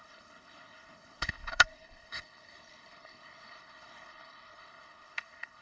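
Gear being handled: a quick cluster of knocks about one and a half seconds in, the loudest a single sharp knock, then a few light clicks near the end, over a faint steady background.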